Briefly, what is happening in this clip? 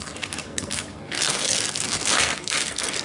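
Plastic zip-lock bags crinkling and crackling faintly as they are handled and pressed flat.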